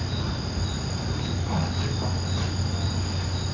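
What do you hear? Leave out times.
Crickets chirping at night: several steady high-pitched trills, one of them pulsing in short regular chirps, over a low steady hum.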